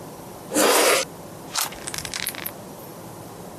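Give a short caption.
Close-up handling of a plastic liquid-lipstick tube and squeeze-bulb dropper by fingers in rubber finger cots. A quick run of small plastic clicks and crackles comes first.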